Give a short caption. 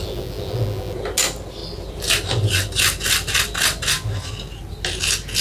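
Small paintbrush scrubbing an LED chip board in a cup of petrol, working dirt out from between the LED chips.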